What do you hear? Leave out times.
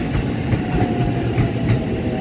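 JR Central 313 series electric train pulling in along the platform.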